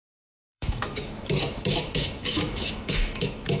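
Egg, milk and cinnamon batter being beaten in a stainless steel bowl, the utensil clicking and scraping against the metal in an irregular run of taps, about two to three a second, starting about a second in.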